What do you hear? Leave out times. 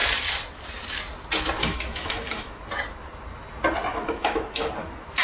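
Small plastic parts and packaging handled by hand: scattered rustles and light clicks.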